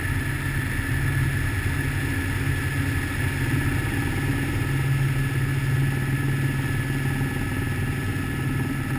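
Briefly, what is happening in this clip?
Helicopter in flight: a steady drone of rotor and turbine engine, with a constant high whine over it.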